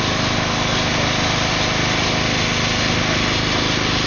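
Grenville steam carriage running past at close range: its steam engine gives a fast, even beat over a steady hiss.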